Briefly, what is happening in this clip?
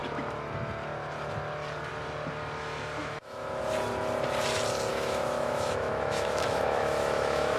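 A small engine running steadily at high speed, the portable pump that feeds the fire hoses.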